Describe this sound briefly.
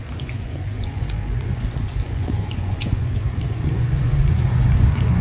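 Cats and kittens chewing and lapping wet cat food from paper plates close up, with many small wet clicks over a low rumble.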